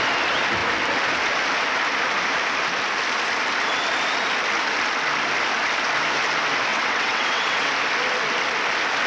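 Audience applause, dense and steady throughout.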